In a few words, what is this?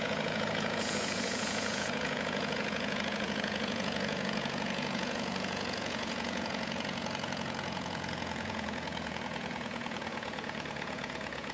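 tractor engine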